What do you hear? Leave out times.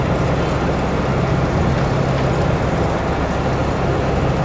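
Rice combine harvester running with a steady engine hum and machinery noise while it unloads grain through its auger into a truck.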